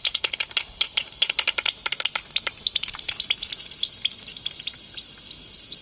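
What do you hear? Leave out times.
Bats' echolocation calls made audible through a bat detector.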